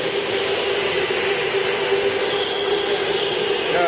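Electric go-karts running on a concrete track: a steady motor whine with a higher whine that swells and fades about two to three seconds in, over tyre noise.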